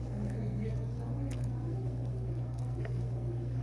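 A man chewing a mouthful of food, with faint voices and a steady low hum behind.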